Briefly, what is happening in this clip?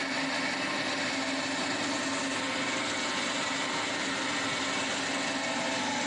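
Electric-motor-driven wood sawdust machine running steadily, a loud even whir with a strong steady hum.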